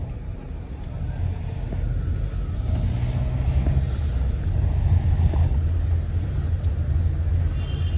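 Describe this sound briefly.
Steady low rumble of engine and road noise heard from inside a car cabin while the car drives slowly along a city street.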